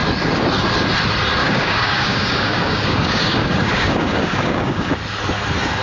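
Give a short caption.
Eurocopter AS 332 Super Puma helicopter running close by at take-off: its twin turbine engines and main rotor make a dense, steady noise with a low hum underneath.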